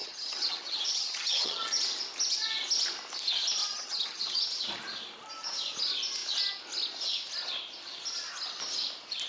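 Small birds chirping rapidly and continuously, a dense high-pitched twittering.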